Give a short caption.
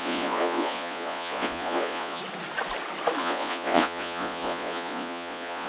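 Creek water running high, a steady rushing and rippling with small scattered splashes.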